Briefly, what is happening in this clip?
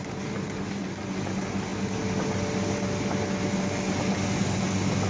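Heidelberg SM 74 two-colour sheetfed offset press running.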